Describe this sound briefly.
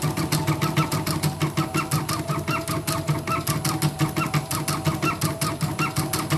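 CNY portable computerized embroidery machine with its cover off, stitching a dense fill design: a fast, even clatter of needle strokes over a steady motor hum. It runs smoothly after repair of uneven stitching.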